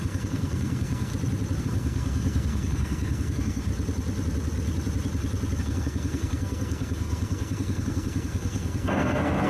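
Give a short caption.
ATR twin-turboprop airliner at takeoff power rolling away down a wet runway.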